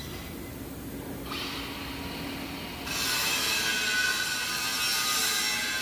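Abrasive grinder cutting steel: a hiss begins about one and a half seconds in, and about three seconds in it turns much louder into a harsh, many-toned metallic grinding as the disc bites into the steel and throws sparks.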